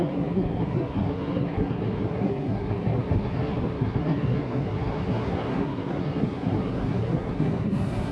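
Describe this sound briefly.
Shinkansen train running along the platform track.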